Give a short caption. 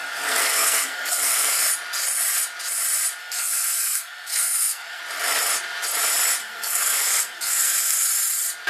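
Wood lathe spinning a wooden cup blank while a hand-held turning tool cuts it, a steady scraping hiss of steel on wood.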